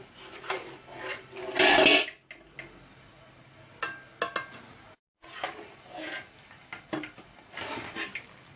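Metal ladle clinking and scraping against an aluminium pot and the serving plates as sauce is spooned over chicken, with one louder clatter about one and a half seconds in and scattered lighter clinks after it.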